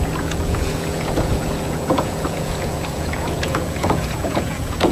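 Kayak paddle strokes in the water: scattered small splashes and drips, with water lapping at the hull, over a low steady rumble.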